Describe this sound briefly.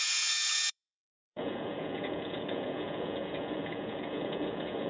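Metal lathe running while machining spacers, ending in a large twist drill boring into the spinning workpiece: a steady machine drone with cutting noise.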